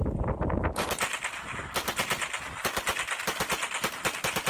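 MP40 submachine gun firing 9 mm rounds on full auto in long bursts of rapid, evenly spaced shots, with a brief break about two seconds in.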